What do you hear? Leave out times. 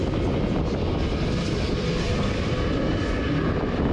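A Move It 18 fairground thrill ride running, its arm and gondola swinging round: a steady, loud rumble and rushing noise.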